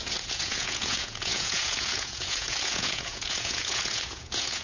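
Small clear plastic bags of diamond painting drills crinkling and rustling as hands handle and turn them over along their strip.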